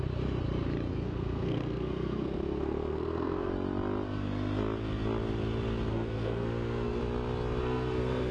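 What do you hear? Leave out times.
Dirt bike engine running under load while ridden, its revs climbing and dropping over and over.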